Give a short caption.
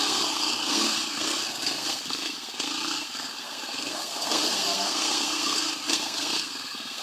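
A 125cc motorcycle being ridden, its engine note rising and falling as the throttle is worked.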